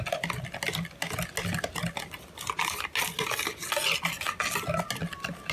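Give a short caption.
Hand-held wire whisk beating a runny cake batter in a plastic mixing bowl: quick, continuous scraping and clicking strokes of the wires against the bowl.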